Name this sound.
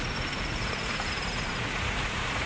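outdoor ambience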